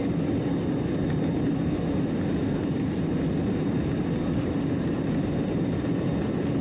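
Jet airliner's engines and airframe heard from inside the cabin while the plane rolls along the ground: a loud, steady rumble with a faint, steady high whine above it.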